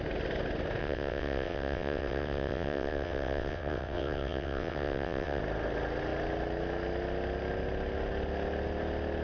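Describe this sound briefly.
Racing kart engine running hard on track, its pitch rising and falling with the throttle.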